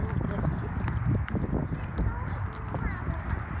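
Strong wind buffeting the microphone with a low rumble, over footsteps on asphalt as people walk across a parking lot. Faint voices come through in places.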